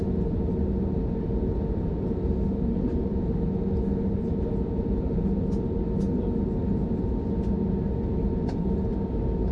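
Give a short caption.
Steady drone inside an airliner's cabin while the plane stands parked at the gate, with a constant hum at a few fixed pitches and a few faint clicks.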